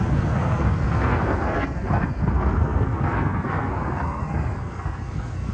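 Wind rushing over the microphone together with the steady road noise of a moving vehicle.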